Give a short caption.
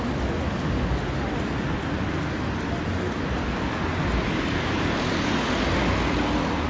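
Street ambience: the steady low rumble of road traffic on a town street.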